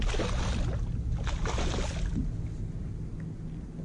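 A hooked redfish thrashing and splashing at the water's surface as it fights against being netted: two bursts of splashing about a second and a half apart, over a low rumble.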